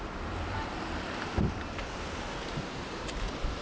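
Steady outdoor noise with wind buffeting the microphone, and one dull thump about one and a half seconds in.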